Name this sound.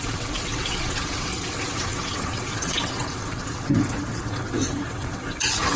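pouring water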